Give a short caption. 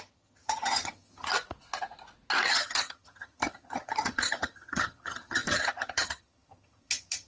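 Plastic burger press parts being handled and set down: a run of light plastic clicks and knocks with some scraping.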